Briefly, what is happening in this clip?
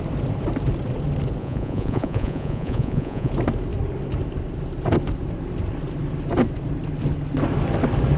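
Steady rain with scattered sharp clicks of drops striking, over a low steady hum.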